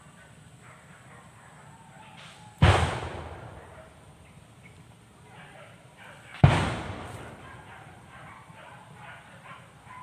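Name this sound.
dog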